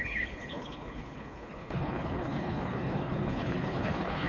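Outdoor city ambience: a steady hum of distant traffic, a little louder from about two seconds in, with a few short bird chirps early on and again near the end.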